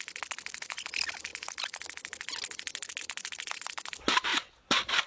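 Pogo stick bouncing on a concrete court, a fast even run of sharp clicks at about ten a second. From about four seconds in this changes to a few slower, louder knocks.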